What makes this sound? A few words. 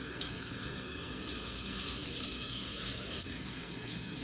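shower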